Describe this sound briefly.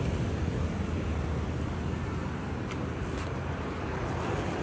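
Road traffic: cars and motorcycles running and passing on a city street, with a steady low engine hum.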